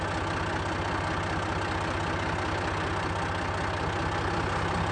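Tractor engine running steadily while the tractor pulls a mounted vineyard hoe along a vine row; the sound starts abruptly.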